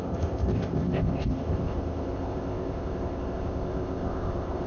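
A cat chewing barley-sprout cat grass: a brief run of faint crunching clicks and soft bumps in the first couple of seconds, over a steady low rumble.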